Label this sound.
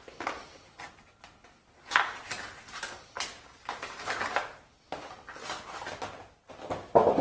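packaging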